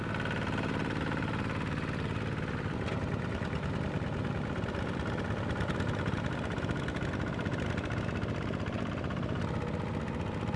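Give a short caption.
Single-cylinder Kubota ZT diesel engines of two-wheel walking tractors running steadily under load with a rapid, even chug as they pull cage wheels through a flooded rice paddy.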